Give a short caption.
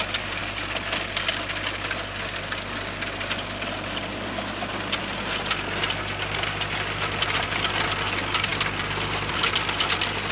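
Steyr 768 tractor's diesel engine running steadily as it pulls a sugar beet inter-row hoeing cultivator with a fertiliser unit, under a dense, constant clatter and rattle from the moving implement.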